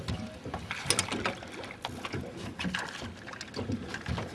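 A hooked trout thrashing at the surface beside a small boat, splashing water, with irregular sharp slaps and splashes at the side of the hull.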